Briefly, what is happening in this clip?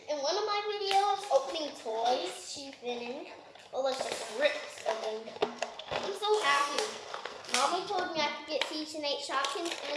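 A girl's voice talking and exclaiming without clear words, with crinkling plastic packaging handled in between.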